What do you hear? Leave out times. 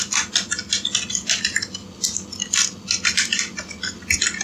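Typing on a computer keyboard.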